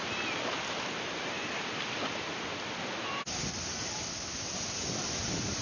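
Shallow stream water running and splashing over rocks. About three and a half seconds in, it cuts to the steady rush of a waterfall, with a brighter hiss.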